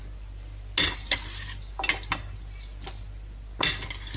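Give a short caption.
Two metal spoons tossing a salad in a ceramic bowl: irregular sharp clinks of spoon against bowl, a few close together, with the soft rustle of lettuce and vegetables between them.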